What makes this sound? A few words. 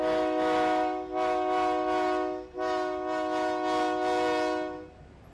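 train horn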